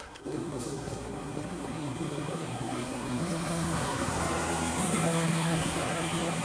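A motor vehicle engine running steadily, with a low hum. It starts abruptly about half a second in and grows a little louder.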